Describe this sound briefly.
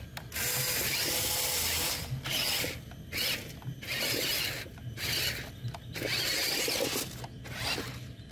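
Electric motors and gearboxes of RC model trucks whirring in repeated on-off bursts of throttle, over a steady low hum.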